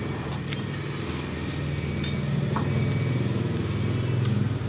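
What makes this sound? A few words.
vehicle engine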